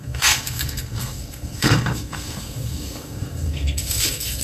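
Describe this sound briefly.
Spring-powered toy airsoft pistol firing plastic BBs.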